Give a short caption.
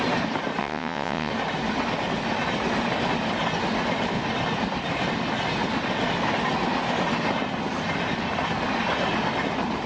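Passenger train hauled by a WAP-7 electric locomotive approaching and growing louder.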